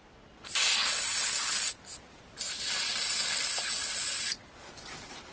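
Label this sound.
spray can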